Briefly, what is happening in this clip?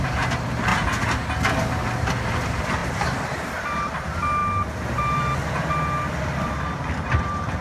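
Two large crawler bulldozers, a Cat D9 and a Komatsu D275, running their big diesel engines under load while pushing rock, with a few sharp clanks of steel tracks and blade on rock. Reversing alarms beep on and off over the engine noise.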